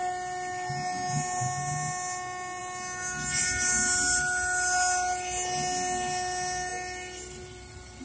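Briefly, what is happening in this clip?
CNC mill end mill cutting a pocket into a 3/4-inch-thick metal disk under flood coolant, with the stepper-driven axes and spindle making a steady whine of several pitched tones.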